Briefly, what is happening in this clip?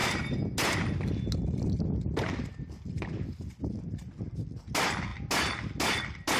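A shotgun firing in two quick strings.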